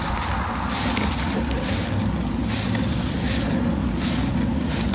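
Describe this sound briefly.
Low, steady rumble of wind and rolling noise on a moving action camera's microphone, with frequent small clicks and knocks, likely from the mount rattling over the road surface.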